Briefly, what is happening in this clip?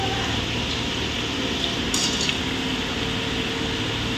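Onion and potato pakoras sizzling steadily as they deep-fry in hot oil in a steel kadhai, with occasional light clinks of a wire skimmer against the pan. A steady low hum runs underneath.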